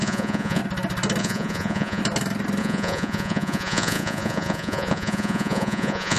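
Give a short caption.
Small single-cylinder go-kart engine running steadily with a new exhaust pipe and air filter on the stock carburettor jet; the owner felt a slight hesitation in it.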